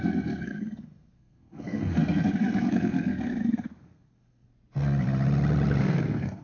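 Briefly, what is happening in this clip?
Crocodile calling.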